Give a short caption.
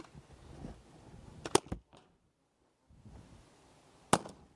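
Paintball pistol shots: a faint sharp pop.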